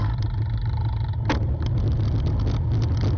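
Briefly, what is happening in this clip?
Wind rushing over the microphone of a bicycle-mounted camera while riding: a loud, steady low rumble.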